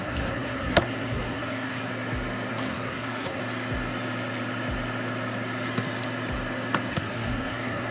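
A steady electric hum from a kitchen appliance, with soft low thumps roughly once a second and two sharp clicks, the louder one about half a second in.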